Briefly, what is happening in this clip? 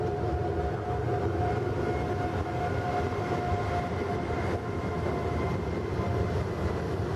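Long freight train of covered goods wagons rolling past close by: a steady heavy rumble and clatter of wheels on rail.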